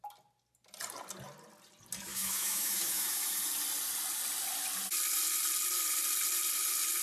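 Kohler toilet flushing: after a few light clicks of the trip lever, the tank water rushes out in a loud steady flow that grows louder about halfway through and cuts off suddenly.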